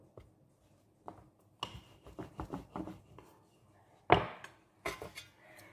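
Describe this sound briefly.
Wooden rolling pin rolling over slices of sandwich bread and knocking on a wooden cutting board.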